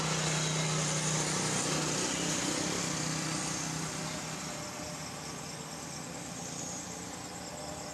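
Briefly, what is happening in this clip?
Motor vehicles passing by, one after another.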